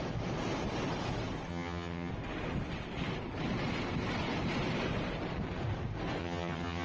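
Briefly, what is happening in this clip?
Hurricane Ophelia's storm wind buffeting the microphone: a loud, continuous rush with a heavy low rumble, rising and falling in gusts.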